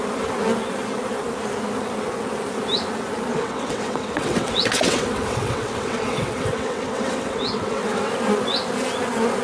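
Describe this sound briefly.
Steady hum of honeybees flying around a strong, busy hive.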